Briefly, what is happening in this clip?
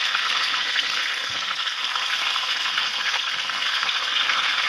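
Hot mustard oil sizzling steadily in a kadhai, with dried red chillies, bay leaves and garlic cloves frying in it.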